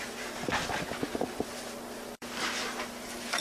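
Powdered sugar being sifted through a handheld mesh strainer: a few soft, light taps about a second in, over a faint steady hum.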